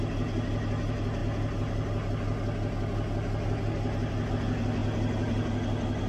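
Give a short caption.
Mack E6 350 four-valve inline-six diesel engine idling steadily, heard from inside the truck's cab.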